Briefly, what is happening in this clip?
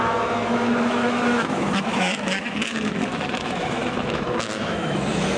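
Rally car engine at high revs.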